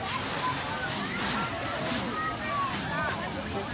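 Beach ambience: a steady rushing noise of wind and surf, with voices of other people talking in the background.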